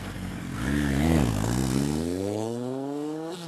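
Engine revving up. Its pitch wobbles about a second in, then climbs steadily, drops once briefly and climbs again. A hissing whoosh runs over the start.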